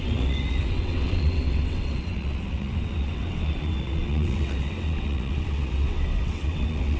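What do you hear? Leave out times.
Heavy diesel vehicles rumbling at a ferry's loading ramp, with a high thin squeal that rises and falls.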